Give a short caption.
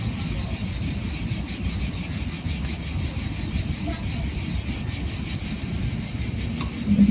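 Insects chirping in a steady, high-pitched, finely pulsing chorus over a low background rumble.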